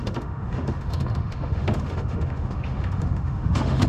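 Scattered clicks and knocks of gear being handled in a small fishing boat, over a steady low rumble.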